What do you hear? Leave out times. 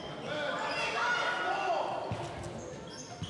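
Basketball bouncing on a hardwood gym floor during a youth game, with shouting voices echoing in the large hall.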